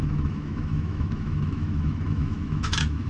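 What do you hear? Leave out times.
A steady low hum, with scattered short clicks and scrapes of parts and tools being handled, a few of them bunched close together.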